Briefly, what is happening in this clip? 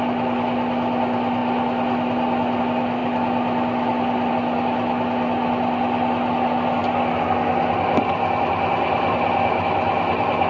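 New Holland FX28 self-propelled forage harvester chopping standing corn, with the tractor pulling the silage wagon alongside: a steady mechanical drone with a constant low hum.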